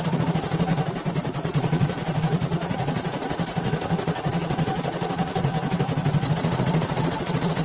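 CNY portable computerised embroidery machine stitching a design, its motor newly replaced: rapid, even needle strokes over a steady motor hum as the embroidery arm moves the hoop.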